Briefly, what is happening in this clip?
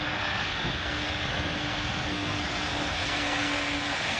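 Antonov An-225 Mriya's six turbofan engines at take-off power as the aircraft runs down the runway and climbs away. A loud jet roar.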